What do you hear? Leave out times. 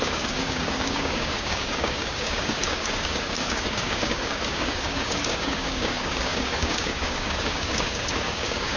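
Steady rain-like hiss with many small crackling ticks.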